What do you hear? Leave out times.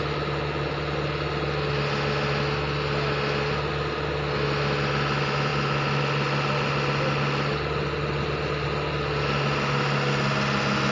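Excavator's diesel engine idling steadily.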